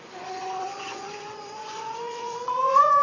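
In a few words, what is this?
child voice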